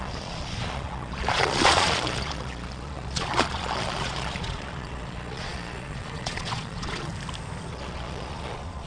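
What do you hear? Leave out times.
Water buffalo moving through water, sloshing and splashing in a few short bursts.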